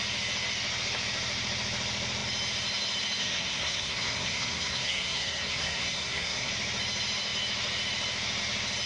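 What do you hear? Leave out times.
Band sawmill running steadily while it rips kenanga-wood boards into strips, a constant machine drone with the blade cutting through the wood.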